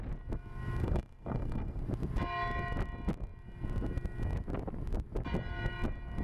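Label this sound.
church bell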